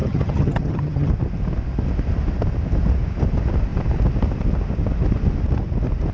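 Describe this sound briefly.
Steady wind noise buffeting the helmet-camera microphone on a BMW R 1200 GS Adventure cruising at highway speed, with the bike's flat-twin engine running underneath.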